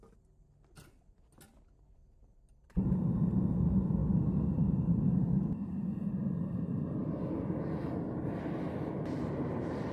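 Gas burner of a metal-melting furnace running steadily while it melts scrap aluminium in a crucible. It comes in suddenly about three seconds in, after a faint stretch with two light clicks.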